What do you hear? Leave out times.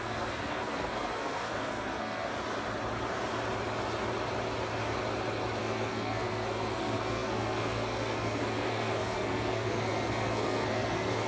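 Fendt tractor's diesel engine working under steady load as it pulls a tillage implement, a steady even hum that grows gradually louder as the tractor draws near.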